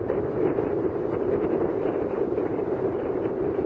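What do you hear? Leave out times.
Steady rush of airflow buffeting the microphone of a camera carried on an aircraft in flight, with no clear engine or motor note.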